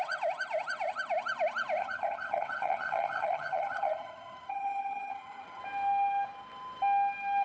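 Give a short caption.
Siren of a Star 8.157 fire engine on an emergency run.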